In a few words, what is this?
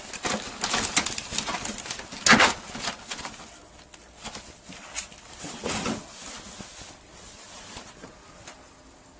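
plastic bag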